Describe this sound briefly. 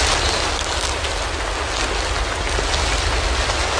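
Steady soft patter like light rain, with scattered faint ticks.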